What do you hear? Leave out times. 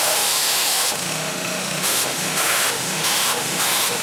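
Power washer jet spraying water hard onto a motorcycle engine, blasting off the first layer of acid-loosened grime: a steady loud hiss.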